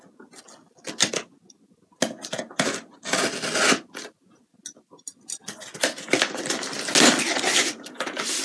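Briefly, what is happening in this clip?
Scissors cutting open a cardboard shipping box: irregular snips, scrapes and rustling of cardboard.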